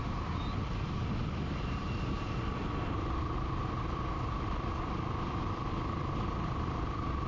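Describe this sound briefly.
Royal Enfield motorcycle cruising steadily at road speed, heard from the bike with heavy wind rush on the microphone and a faint steady whine over it.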